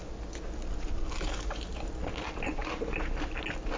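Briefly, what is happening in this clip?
Close-miked eating: biting and chewing crisp Korean fried food (twigim), with sharp crunches, crackles and wet chewing. A few louder crunches stand out among the steady chewing.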